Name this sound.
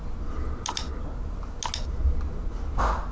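computer mouse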